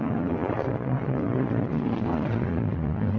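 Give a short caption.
Su-27 fighter jet's twin AL-31F turbofan engines in flight: a deep, steady jet noise with no breaks.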